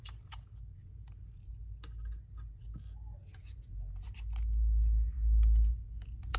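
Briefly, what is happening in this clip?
Small clicks, taps and scrapes of gloved hands working on the exposed internals of a MacBook Air laptop as the logic board is loosened to free a cable.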